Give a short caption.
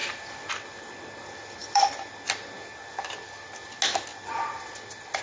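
A small metal tool clicking, tapping and scraping at the battery contacts of a handheld wireless microphone, with the mic body knocked lightly as it is handled. The clicks come at irregular intervals.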